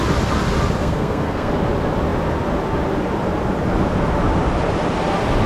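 Steady rushing of water around a river rapids ride raft, with wind rumbling on the microphone; the higher hiss softens about a second in.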